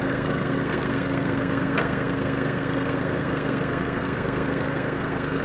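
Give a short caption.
Powersmart 21-inch self-propelled mower's 209cc four-stroke engine running steadily while cutting grass.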